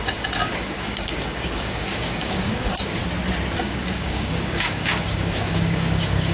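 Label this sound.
chicken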